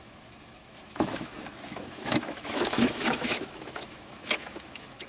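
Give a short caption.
Net crab trap being handled.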